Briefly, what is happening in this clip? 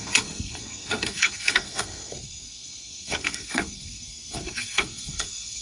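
Irregular sharp metal clicks and clacks from a long screwdriver prying on the flywheel ring gear of a Detroit Diesel 6-71, turning the engine over by hand.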